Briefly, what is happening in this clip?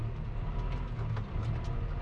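John Deere 6140M tractor's diesel engine running steadily under load, heard from inside the cab while pulling a field cultivator, with scattered sharp clicks and rattles.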